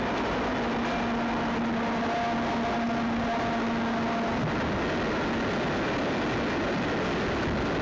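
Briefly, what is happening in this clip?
Union Pacific freight train passing, its diesel locomotives and cars rumbling by steadily.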